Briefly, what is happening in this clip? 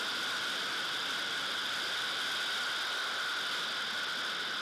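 Airflow rushing over a camera mounted outside on the fuselage of a Nimbus-2 glider in flight: a loud, steady rush of wind carrying two steady high whistling tones.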